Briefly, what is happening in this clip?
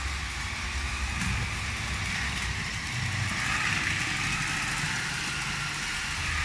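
Lego 12V train running on plastic track: the locomotive's electric motor gives a wavering whine over a low rumble from the wheels and rolling stock.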